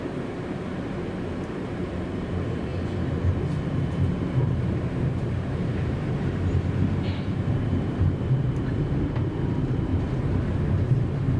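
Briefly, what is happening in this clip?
Inside a moving KTM-31 (71-631) tram.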